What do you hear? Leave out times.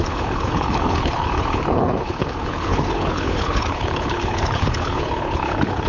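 Dirt bike engine running continuously while riding a rough single track, the throttle rising and falling, with a few brief louder bursts.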